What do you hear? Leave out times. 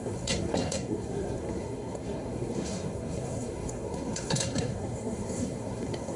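A slotted spatula tapping and scraping against a frying pan as rolled egg is folded.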